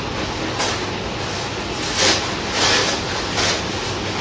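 Plastic packaging and clothing rustling as they are handled, in several short soft rustles a second or so apart.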